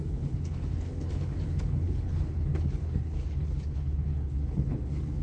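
Car engine and tyre noise heard from inside the cabin while driving over rough grassy ground: a steady low rumble with a few faint knocks.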